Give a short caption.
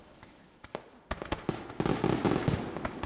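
Aerial fireworks display: shells bursting in a run of sharp bangs and crackling, the louder reports trailing off in an echo.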